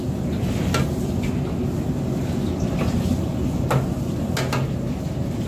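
Sliced onions sizzling in a metal frying pan as they caramelize with brown sugar and vinegar, with a steady hiss. A spatula stirs and scrapes through them, knocking sharply against the pan a few times.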